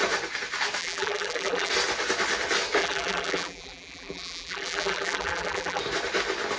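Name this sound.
shaving brush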